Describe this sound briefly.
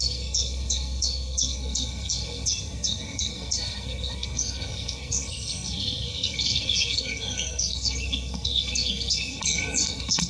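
Wild birds singing and calling in a mixed chorus, with runs of quick, high repeated notes, over a low steady rumble.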